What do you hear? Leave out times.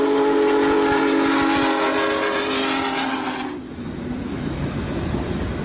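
Union Pacific 4014 "Big Boy" steam locomotive's whistle sounding several pitches at once as it approaches. It blows loud long blasts in a long, long, short, long pattern, the grade-crossing signal.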